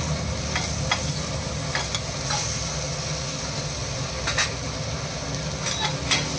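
Sliced ivy gourd (tondli) stir-frying in a stainless steel pan: a steady sizzle, with the wooden spatula scraping and tapping against the pan every second or so as the pieces are turned.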